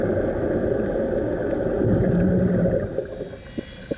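Underwater recording: a steady muffled rumble of water and air bubbling from a sea-walk helmet, dropping quieter about three seconds in, followed by a few sharp clicks.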